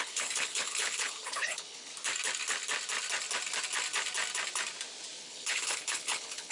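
Harbor Freight manual tire changer in use as the tire is worked over an aluminium rim: a rapid run of clicks and clatters, several a second, with a few short squeaks and two brief pauses.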